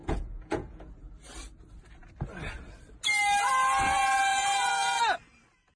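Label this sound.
air horn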